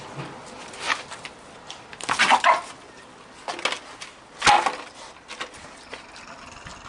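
Small dog and pig scuffling at a food bowl: a short burst of snapping and scraping, then one loud, sharp knock about halfway through.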